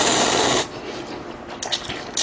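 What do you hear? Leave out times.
Slurping of spicy instant ramen.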